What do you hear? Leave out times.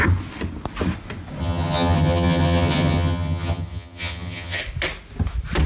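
Scattered knocks, clicks and clatter of objects being handled.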